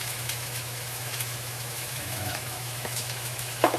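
Shrimp frying in oil in a wok: a steady crackling sizzle over a low hum, with two sharp knocks near the end.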